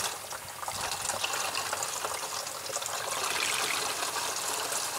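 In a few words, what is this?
liquid pouring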